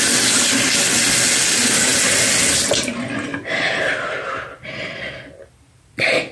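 Bathroom sink faucet running as water is splashed on the face to rinse off a dried face mask. The running water stops abruptly about two and a half seconds in. Quieter, patchy wet sounds follow, then one brief, sharp noise near the end.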